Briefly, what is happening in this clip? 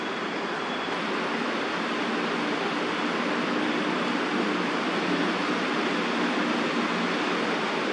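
Steady city traffic noise.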